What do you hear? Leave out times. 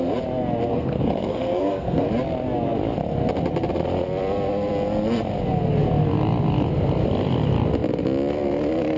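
Yamaha YZ250 two-stroke motocross engine heard up close from on board, revving hard and dropping back over and over as the bike is ridden around the track, its pitch climbing and falling with the throttle and gear changes.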